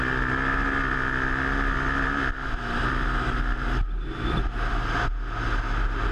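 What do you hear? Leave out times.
Quad bike (ATV) engine running on a gravel track as heard from the rider's helmet, the revs rising and falling.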